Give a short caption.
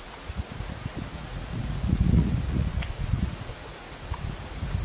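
Steady high-pitched buzzing drone of insects in the trees, with irregular low rumbling bumps from handling on the microphone as the camera pans.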